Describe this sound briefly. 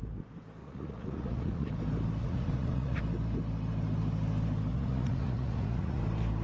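2016 Dodge Challenger SRT Hellcat's supercharged 6.2-litre HEMI V8 idling steadily through Vibrant aftermarket mufflers, a deep, even rumble with no revving.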